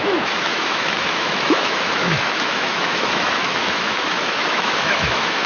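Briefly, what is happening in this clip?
Steady rain falling, an even hiss. A few short, low sounds falling in pitch stand out over it.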